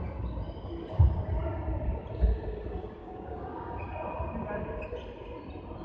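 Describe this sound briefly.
Badminton rally in a large echoing hall: sharp racket hits on the shuttlecock and players' feet on the court, over a background of voices.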